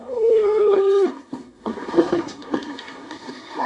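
German shepherd dog whining once: a call that falls in pitch and then holds steady for about a second before breaking off. After it there are only faint small sounds.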